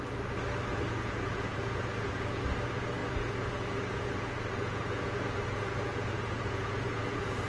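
Steady low hum and hiss of a fan running, with no changes.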